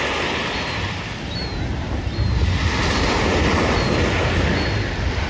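Small waves washing onto a sandy shore, with wind buffeting the microphone in a low rumble. The wash swells louder about halfway through.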